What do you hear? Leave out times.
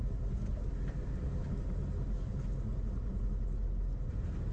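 Sport-fishing boat's engine running with a steady low rumble.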